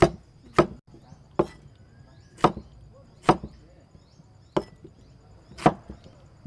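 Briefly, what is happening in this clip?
A steel cleaver chopping peeled vegetables on a wooden chopping board.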